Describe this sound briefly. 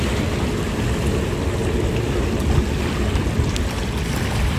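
Small sea waves lapping steadily, with a low, even rumble underneath.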